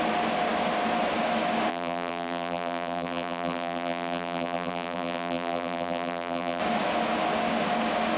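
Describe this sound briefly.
Steady mechanical hum: an even hiss with a few constant tones, the highest of them the strongest, with no change or impacts.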